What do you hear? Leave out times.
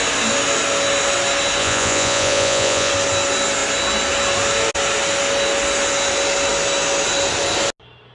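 Bissell CrossWave Pet Pro wet-dry vacuum mop running: a steady, loud motor and brush-roll noise with a hum and a high whine.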